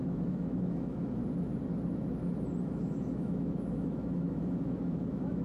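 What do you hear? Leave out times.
Excavator's diesel engine running at a steady speed, heard from inside the operator's cab.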